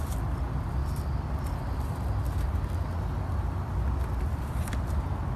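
Outdoor ambience: a steady low rumble, with a few faint rustles and ticks and brief faint high chirps over it.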